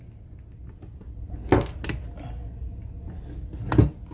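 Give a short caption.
Plastic housing of a Black & Decker Quick Press iron being prised apart with a flat-blade screwdriver: a few sharp clicks and knocks of plastic and metal on plastic.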